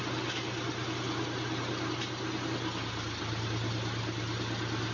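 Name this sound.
truck engine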